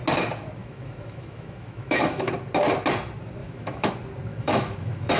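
A metal spoon scraping and clinking against the metal pan of a pressure cooker while stirring cumin seeds and asafoetida frying in ghee: about seven short, irregular strokes.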